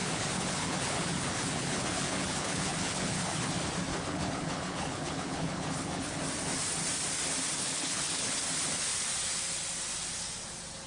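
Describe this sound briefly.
Water jets of an automatic car wash tunnel spraying steadily, with a low hum from the wash equipment underneath.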